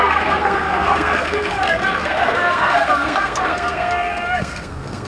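Several voices shouting and calling over one another: footballers and onlookers at a match, loudest at the start and thinning out about four and a half seconds in.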